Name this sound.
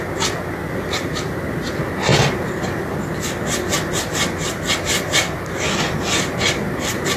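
paintbrush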